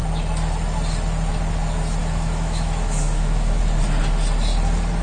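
Steady low drone of a bus idling while stationary, heard from inside the passenger cabin, growing a little louder from about three seconds in.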